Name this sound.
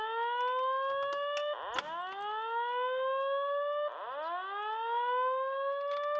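fire alarm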